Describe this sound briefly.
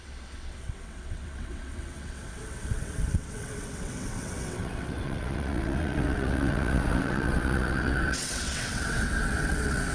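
Renfe electric passenger train coming into the station and running along the platform, growing steadily louder.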